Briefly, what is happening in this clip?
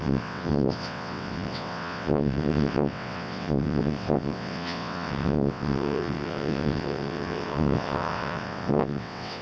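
Wind buffeting the microphone in irregular gusts, over a low steady hum from an outboard-powered inflatable boat.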